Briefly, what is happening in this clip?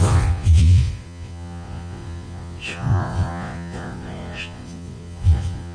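Typing on a computer keyboard in short bursts of keystrokes.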